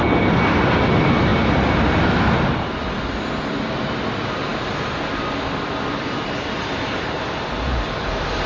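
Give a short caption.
Jet airliner engines at takeoff power as it climbs away.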